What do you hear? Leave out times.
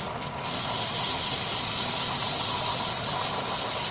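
Small homemade lathe running with a steady whine.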